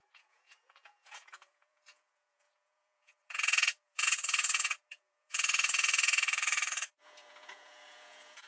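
Power drill running in three bursts, about half a second, one second and a second and a half long, driving screws into a wooden board being fixed over a window. Light clicks and taps come before it.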